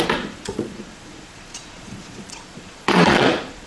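Hands handling yarn and crochet pieces on a tabletop: a few faint clicks, then a louder short knock-like handling noise about three seconds in.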